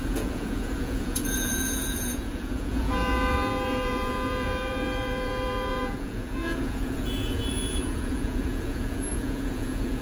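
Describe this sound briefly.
Tatra KT4D articulated tram running with a steady low rumble.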